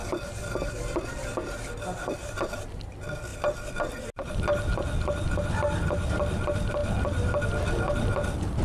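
Coriander seeds being pounded and ground with a pestle in a mortar: steady strikes about three a second, each with a faint ringing tone, broken for an instant about four seconds in.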